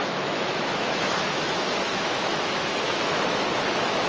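Surf breaking on an offshore rock reef, heard as a steady, even rushing of water.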